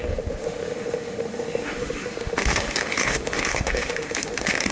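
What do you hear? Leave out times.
Farmyard chickens clucking.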